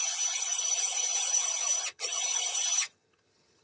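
Cordless drill running with a steady high whine as its bit drives into a wooden trim strip: one run of about two seconds, a brief stop, then about a second more.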